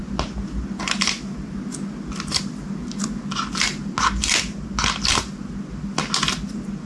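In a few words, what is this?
slime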